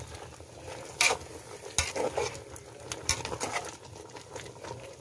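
A metal ladle stirring chunks of pork in a large metal pot, knocking and scraping against the pot several times at irregular moments. Under it the vinegar-based paksiw sauce is bubbling at a simmer.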